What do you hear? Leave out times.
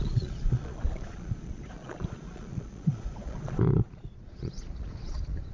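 Wind buffeting the camera microphone, with water sloshing and lapping around the legs of someone wading on a shallow flat.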